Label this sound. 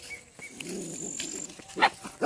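dog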